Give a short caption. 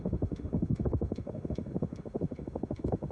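Dynasty CF-HA52 52-inch hugger ceiling fan running, with a rapid, irregular clinking rattle throughout.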